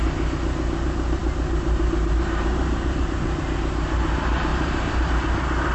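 Car engine idling while the car stands in traffic, a steady low rumble heard from inside the cabin.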